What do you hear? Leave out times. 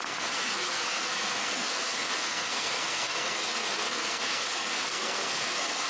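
Steady rushing of a small waterfall pouring into a rock pool.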